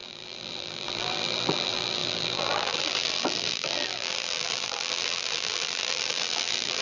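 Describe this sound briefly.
A loud, steady hiss with a faint hum under it, cutting off abruptly and starting again several times, over occasional knocks and clatter of plastic pots being handled on a table.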